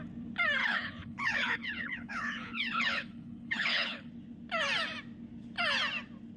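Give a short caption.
Young African grey parrots calling over and over.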